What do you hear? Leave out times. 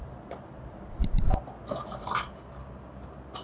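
Unboxing handling noise from a small cardboard smartwatch box: scattered light clicks, taps and short scrapes as the box insert is lifted and the watch strap is pulled out.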